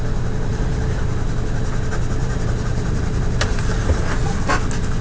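A steady low electrical hum, with a few faint scratches of a coloured pencil stroking across paper in the second half.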